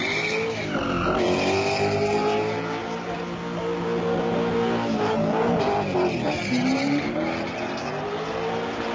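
Car engine revved hard through a burnout, held high with its note dipping and climbing again several times, while the spinning rear tyres screech against the pad.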